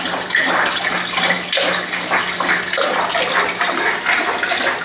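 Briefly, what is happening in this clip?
Water trickling and splashing steadily into the fish tank of a small aquaponics system, with many small irregular splashes. A faint steady low hum runs beneath.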